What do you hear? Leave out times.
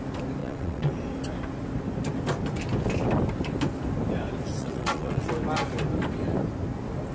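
Scattered metallic clicks and clanks of linked 25 mm rounds being loaded into the feed tray of a Mk 38 M242 Bushmaster gun mount, over a steady low machinery hum.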